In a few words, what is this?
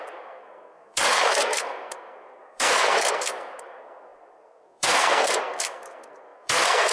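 shotgun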